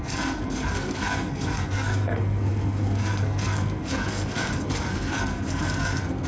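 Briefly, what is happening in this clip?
Dry sabudana (tapioca pearls) being stirred and turned with a spatula in a nonstick pan.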